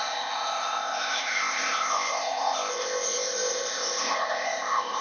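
Cordless rotary tool spinning a small abrasive cutoff wheel into rusted sheet steel, a high-pitched motor whine whose pitch dips and wavers as the wheel bites and cuts.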